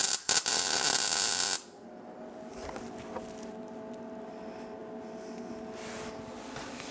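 MIG welding arc crackling for about two seconds as a tack weld goes onto a stainless steel exhaust flange, stopping suddenly. After it, a steady hum with a few held tones carries on, with a single click near the end.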